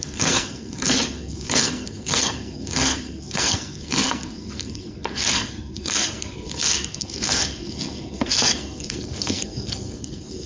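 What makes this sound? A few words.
knife cutting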